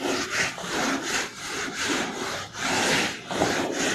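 Whiteboard duster wiped across a whiteboard in repeated uneven back-and-forth strokes, a soft scrubbing swish of about two strokes a second.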